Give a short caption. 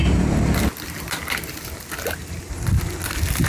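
A thin plastic bag filled with liquid crinkling, with soft knocks and clicks as it is handled and knotted shut.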